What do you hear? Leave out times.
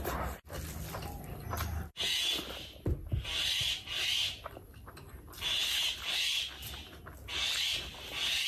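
Close-miked eating sounds of a person eating rice and curry with their hand. A low chewing rumble comes first.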